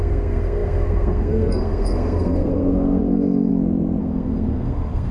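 Motorcycle engine running steadily while riding, heard from the bike itself, over a heavy low wind rumble on the microphone. A few brief high chirps come about one and a half seconds in.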